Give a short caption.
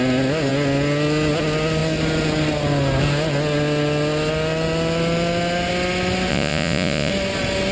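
Racing kart engine running under race load, heard onboard.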